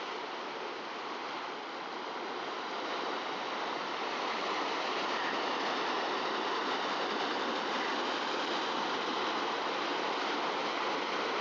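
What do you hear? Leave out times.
Rough, storm-driven sea surf churning and breaking around coastal rocks.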